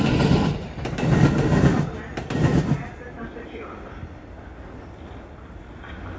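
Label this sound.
train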